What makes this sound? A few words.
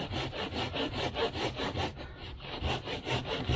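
hand saw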